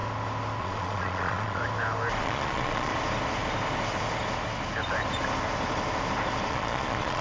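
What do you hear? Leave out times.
Steady hum of an idling vehicle engine, with indistinct voices in the background; the background changes abruptly a few times.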